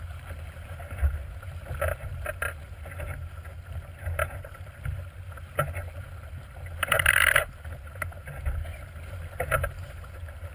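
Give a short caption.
Water rushing and splashing along the hull of a small plywood sailboat driving fast through choppy water, over a steady low rumble of wind on the microphone. The splashes come irregularly.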